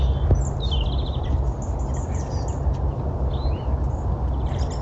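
Small birds chirping in short scattered calls, one of them a quick trill, over a steady low outdoor rumble.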